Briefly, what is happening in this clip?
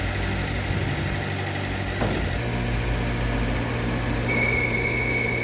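Self-loading concrete mixer truck's engine running steadily while its hydraulics tip the loading bucket and lift the drum.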